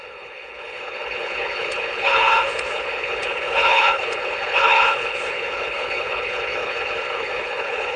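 HO-scale Atlas SD35 model locomotive's ESU LokSound decoder playing a diesel engine sound through its small speakers, swelling about half a second in and then holding steady. Three short chime-horn blasts sound over it.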